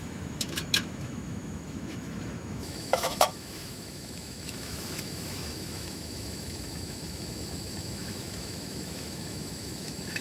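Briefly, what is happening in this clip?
Small camp stove burning with a steady hiss under a pot of water, with scattered clinks of metal cookware, lid and chopsticks.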